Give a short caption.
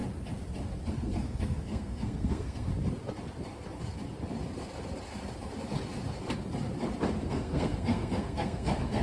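Steam-hauled passenger train running along, heard from an open carriage window: wheels clattering over the rails under a steady rush of noise, with the hiss of the locomotive's steam.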